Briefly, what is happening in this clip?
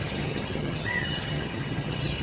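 Forest ambience.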